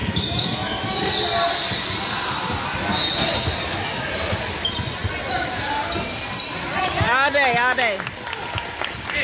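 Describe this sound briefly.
A basketball dribbled and bouncing on a hardwood court during a youth game, with sneakers moving and a steady mix of players' and spectators' voices echoing in a large gym.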